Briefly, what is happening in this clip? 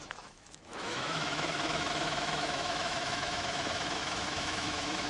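Traxxas TRX-4 Bronco RC crawler's electric motor and gearbox whining at a steady pitch under throttle, with wheels spinning in loose sand. It comes in two runs.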